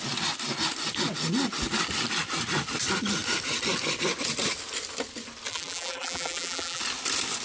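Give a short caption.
Dry branches and twigs being snapped and broken by hand: a run of irregular sharp cracks, with rustling of dead wood and leaves in between.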